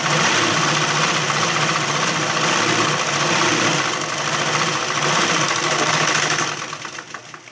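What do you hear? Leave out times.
Black domestic sewing machine running, stitching a cross-cut piping strip about a quarter inch in from its fold.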